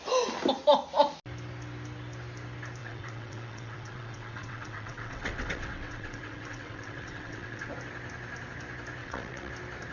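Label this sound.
hum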